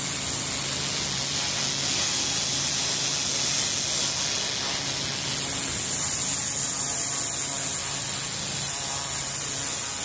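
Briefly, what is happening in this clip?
Pressure washer jet blasting cold water onto block paving.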